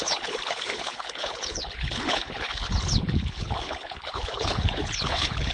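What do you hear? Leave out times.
Water sloshing and splashing around a Siberian husky swimming close by.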